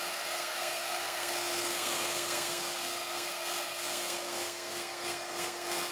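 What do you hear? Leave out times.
iTeraCare handheld wand's fan running, a steady hair-dryer-like whir with a faint constant hum.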